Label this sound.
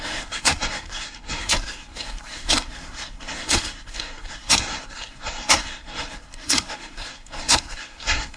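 clock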